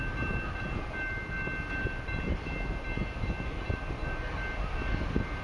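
Horn of an approaching CN diesel freight locomotive sounding a steady chord of several tones, heard over a low rumble of wind on the microphone.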